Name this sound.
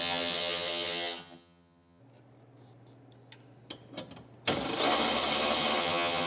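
electric ratchet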